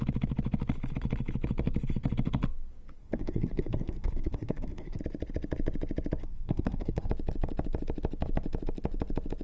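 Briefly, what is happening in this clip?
Gopolar GG86 mechanical keyboard with lubed silent Alpaca linear switches on a polycarbonate plate and OSA keycaps, typed on fast in a dense, continuous run of keystrokes.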